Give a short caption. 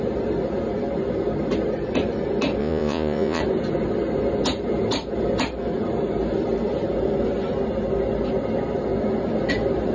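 Hand forging.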